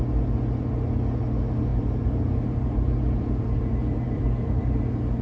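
Steady low mechanical hum of room background noise, even throughout with several low tones.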